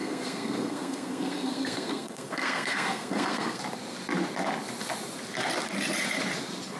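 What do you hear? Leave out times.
Golden retriever puppy's claws and paws clicking, tapping and scuffling irregularly on a hard tile floor and rugs as it plays.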